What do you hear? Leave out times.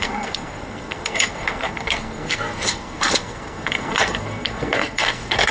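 Small metal hand tools and bicycle fork parts clicking and clinking as they are handled during assembly: scattered short clicks.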